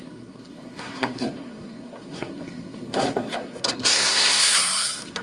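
Cordless electric ratchet running in short bursts as it spins out door hinge bolts. The longest run, just over a second, comes about four seconds in, with light clicks and metal rattles between.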